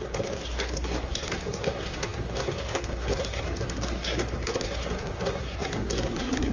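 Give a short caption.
Cornely L chainstitch embroidery machine running and stitching thick fuzzy yarn.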